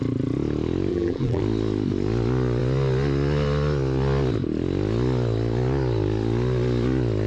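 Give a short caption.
Pit bike's single-cylinder four-stroke engine pulling hard under throttle as the bike climbs a steep dirt trail, heard from on the bike. A little light clattering comes first.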